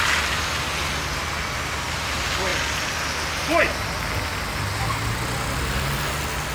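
Urban road traffic at a street intersection: a steady low rumble of passing cars' engines and tyres. A brief rising vocal sound comes about three and a half seconds in.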